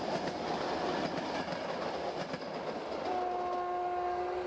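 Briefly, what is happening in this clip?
Horn show on the air horns of CFR locomotive 64-0920-0.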